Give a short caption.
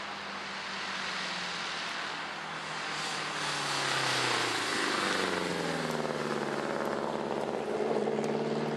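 Lancia Delta Integrale rally car's turbocharged four-cylinder engine driven hard on a special stage.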